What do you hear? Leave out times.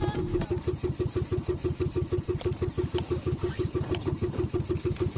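Engine of a small outrigger motor banca running steadily while under way, a fast even chugging.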